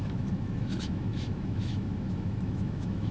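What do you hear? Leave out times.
Small white long-haired dog whining in a few short rising whimpers while being tickled with chopsticks.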